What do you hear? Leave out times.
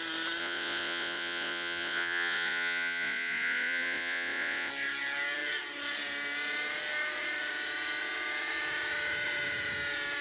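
Nitro glow-engined RC helicopter running at a steady high pitch.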